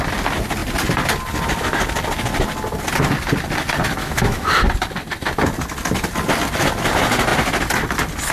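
Two cats playing on a mattress: irregular scuffling, scratching and clicking, with a couple of short chirping calls, one about halfway through and one at the end.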